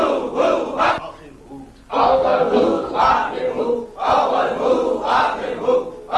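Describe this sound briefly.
A group of men chanting zikr in unison, repeating a short devotional phrase over and over in a fast, steady rhythm.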